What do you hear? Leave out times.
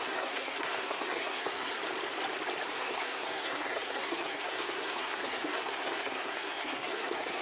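Small forest brook babbling steadily, with a few faint clicks scattered through it.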